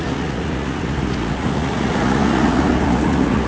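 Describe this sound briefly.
A motor vehicle passing off-camera.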